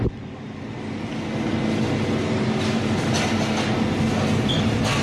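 Hard casters of a flatbed platform cart rolling on a concrete floor: a steady rattling rumble that grows louder over the first couple of seconds as the cart comes closer, with a few short clicks.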